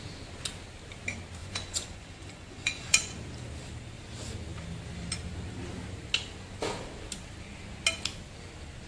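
A metal spoon clinking and scraping lightly in a ceramic bowl of dipping sauce, mixed with mouth sounds of eating, heard as about a dozen short, sharp clicks at uneven intervals.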